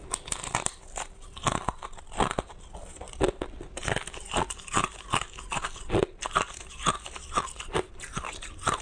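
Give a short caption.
Close-miked ice eating: thin sheets of clear ice and crushed ice bitten and chewed, cracking between the teeth in many sharp, closely spaced crunches.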